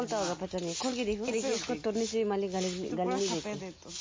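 A woman's voice making drawn-out, wavering sounds with no clear words, holding some tones for nearly a second. Short bursts of high hiss come about every second and a half.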